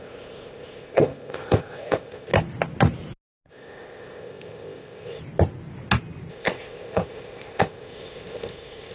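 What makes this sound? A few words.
slime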